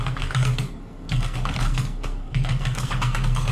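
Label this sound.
computer keyboard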